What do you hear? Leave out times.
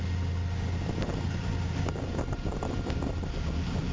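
Steady low drone of large diesel engines, with wind buffeting the microphone.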